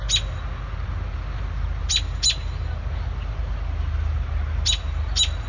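An adult female American robin giving short, sharp alarm calls, five notes mostly in pairs: urgent, angry scolding at an intruder near her nest of young, over a steady low rumble.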